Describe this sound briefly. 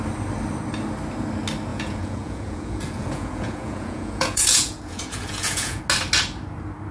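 Clothes hangers clinking and clattering as they are handled and sorted, with a few sharp clacks.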